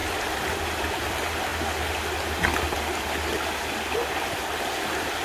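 Shallow mountain stream running over rocks, a steady babble of water, with one brief click about halfway through.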